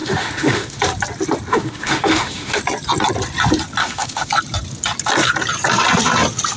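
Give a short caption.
Water splashing and dripping as collapsible net crab traps are hauled up out of the sea over the side of a small boat, with many short, irregular splashes and drips.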